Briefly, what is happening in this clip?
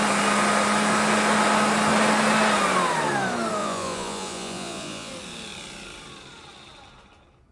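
An electric blower-type motor whining at a steady pitch.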